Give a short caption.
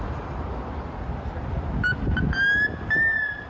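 Steady noise of dense city road traffic.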